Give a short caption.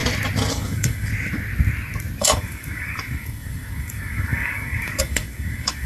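Open wood fire burning under an iron saj griddle: scattered sharp crackles and pops over a low steady rumble.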